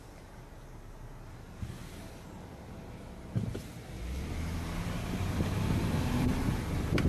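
Car heard from inside the cabin, quiet at a standstill, then pulling away about three and a half seconds in, with engine and road noise rising. A few sharp knocks sound just before it moves off and again near the end.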